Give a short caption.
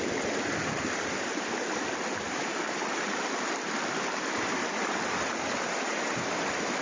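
Shallow river running fast over a rocky bed, a steady rush of water.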